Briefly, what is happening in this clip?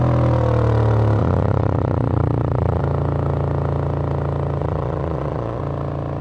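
2023 BMW XM's 4.4-litre twin-turbo V8 running at idle at the exhaust tips. It holds a steady, higher idle.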